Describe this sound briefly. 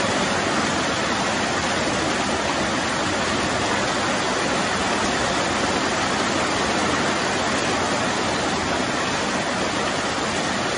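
Heavy rain falling steadily, with two short knocks.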